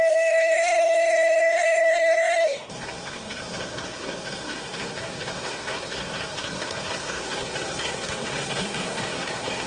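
Steam whistle on a 5-inch gauge live-steam model locomotive sounding one long steady blast, which drops slightly in pitch and cuts off about two and a half seconds in. After it comes the steady hiss of the small steam locomotives running.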